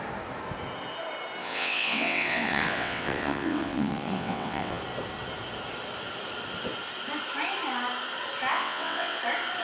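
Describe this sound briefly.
A two-car JR 313-series electric train pulling away from the platform.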